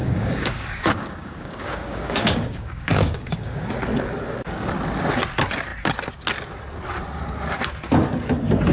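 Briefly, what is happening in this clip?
Skateboard wheels rolling on concrete, broken again and again by sharp clacks of the board popping and landing on ramps.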